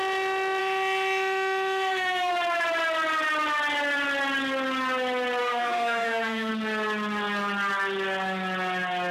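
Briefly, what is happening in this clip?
Emergency alarm siren wailing loudly.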